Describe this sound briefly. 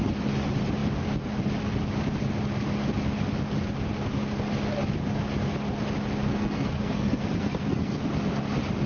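Small boat's outboard motor running at a steady speed with an even low hum, mixed with wind buffeting the microphone.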